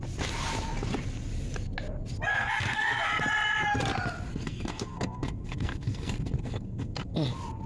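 A rooster crowing once, about two and a half seconds in: a call of about a second and a half that drops in pitch at the end. Around it, light clicks and knocks of the diagnostic scanner cable being handled.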